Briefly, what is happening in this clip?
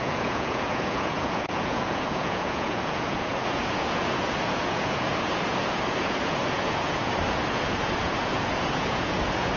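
Waterfall and the fast river rapids below it, rushing over rocks in a loud, steady roar of water.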